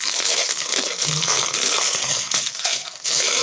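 Small bags of diamond painting drills (tiny plastic beads) being handled, the beads rattling and clicking inside as the plastic bags crinkle.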